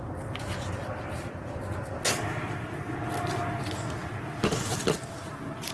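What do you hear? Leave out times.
Handling sounds of masking tape and a thin plastic bottle.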